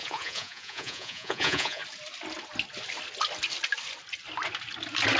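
Hands and bare feet sloshing and splashing in shallow, muddy stream water while groping in the mud for trapped fish, with intermittent splashes and a louder splash near the end.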